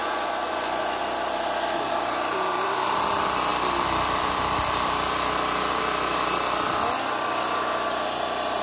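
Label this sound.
portable generator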